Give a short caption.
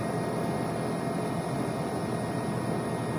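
Outdoor unit of a Gree Soyal 12,000 BTU split air conditioner running: a steady rushing fan and compressor noise with a few faint, steady whining tones over it.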